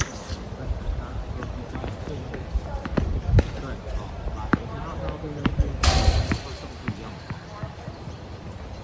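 Tennis balls being struck with racquets and bouncing on a hard court: sharp, separate pops spaced irregularly about a second or two apart. Faint voices in the background, and a brief rush of noise about two-thirds of the way through.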